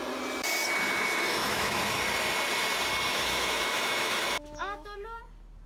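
Small electric air pump running with a steady whir at the rim of an inflatable pool. It gets louder about half a second in and cuts off suddenly near the end, followed by a brief high-pitched voice.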